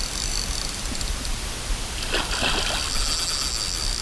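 Water splashing and sloshing as a hooked carp thrashes in the shallows at the landing net, loudest in a burst of splashes about two and a half seconds in.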